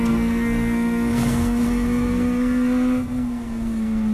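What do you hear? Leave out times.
Honda race car's engine heard from inside the cockpit, pulling hard at speed. Its pitch climbs slowly through each gear and drops sharply several times as the driver shifts up or lifts.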